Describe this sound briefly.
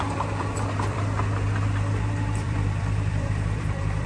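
Diesel engine of a Komatsu D20P bulldozer running steadily with a deep, even drone.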